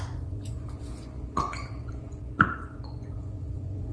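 Worcestershire sauce shaken from a small bottle into raw meatloaf mix in a metal bowl: a few faint drips and small clicks, the sharpest about two and a half seconds in, over a low steady hum.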